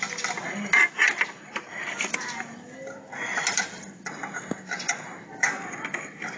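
Irregular sharp metallic clicks and clinks of a socket wrench and hands working against the engine's valve cover while a new ignition coil is fastened in place. The loudest clinks come about half a second in.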